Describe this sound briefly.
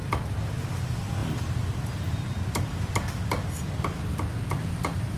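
Cleaver chopping crisp-skinned roast pork on a thick round wooden chopping block.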